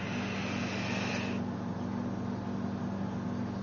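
Draw through a Dark Horse clone rebuildable dripping atomizer with its coil firing at about 100 watts: a hissing sizzle of air and vaporising e-liquid for about a second and a half, then it stops. A steady low hum runs underneath.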